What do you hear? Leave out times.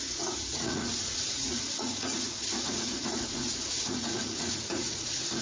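Steel spoon stirring grated coconut frying in ghee in a metal kadai: repeated scrapes of the spoon against the pan over a steady sizzle.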